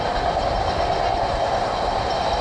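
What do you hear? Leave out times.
Steady outdoor city background: a constant mechanical hum, with wind gusting on the microphone in uneven low rumbles.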